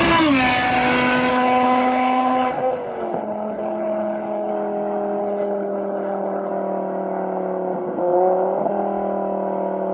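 Straight-piped BMW E60 M5's 5.0-litre V10 passing close at speed, its note dropping in pitch as it goes by just under half a second in, then holding a steady, fainter note as it draws away. Near the end the note briefly dips and rises again.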